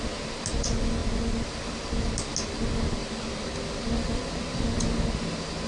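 A few sharp computer mouse clicks, some coming in quick pairs, over a faint steady low hum.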